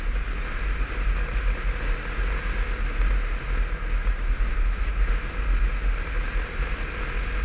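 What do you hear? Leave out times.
Wind buffeting a helmet-mounted action camera on a motorcycle riding at steady speed: a heavy, fluttering low rumble, with the steady drone of engine and road noise beneath.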